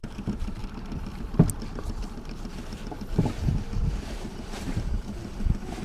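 Wind buffeting the microphone over the rumble of a small fishing boat on the sea, with a few dull knocks about two seconds apart.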